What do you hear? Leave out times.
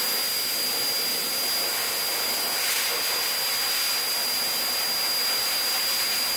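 High-velocity dog grooming dryer running steadily, a loud rush of air with a high-pitched motor whine, blowing the dead undercoat out of a thick double coat.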